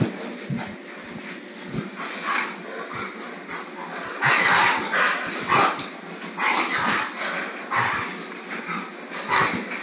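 A yellow Labrador and a small black puppy play-fighting: short, irregular bursts of dog growling and scuffling, the busiest stretch in the middle and another near the end.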